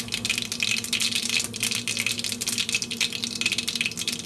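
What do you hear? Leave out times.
Mustard seeds crackling and popping in hot oil in a small stainless steel pan while a tadka is tempered.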